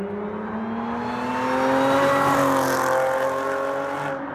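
Supercharged 3.0-litre V6 of a 2014 Audi S4 with an AWE Touring exhaust, accelerating hard past. The exhaust note rises in pitch, is loudest about two to three seconds in, then levels and fades as the car pulls away.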